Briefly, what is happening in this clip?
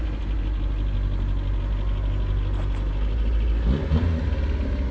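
Honda CRX's small four-cylinder engine running.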